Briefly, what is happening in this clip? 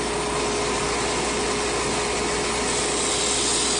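Wood lathe running steadily with a constant motor whine as sandpaper is held against the spinning pen blanks.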